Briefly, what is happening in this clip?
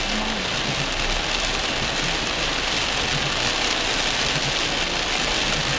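Heavy rain drumming on a car's roof and windscreen, heard from inside the cabin. Under it is the low, steady hum of the car's engine idling in stop-and-go traffic.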